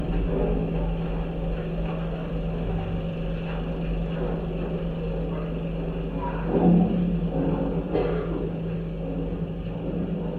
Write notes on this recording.
contact microphones placed on metallic constructions of 32 meters high observation tower. passangers' feets and wind.